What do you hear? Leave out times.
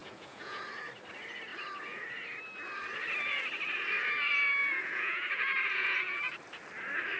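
Grebes calling on open water.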